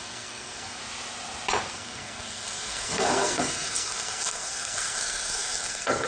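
A knife knocks once sharply on a plastic cutting board, then a saucepan of shallots, garlic and frozen blueberries is handled on a gas burner, its contents sizzling with a few scrapes and clanks of the pan.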